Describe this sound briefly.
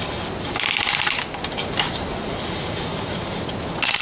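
Ratchet wrench clicking in several short bursts of rapid clicks as it turns a splined bottom bracket tool, threading a cartridge bottom bracket into a steel bike frame's bottom bracket shell.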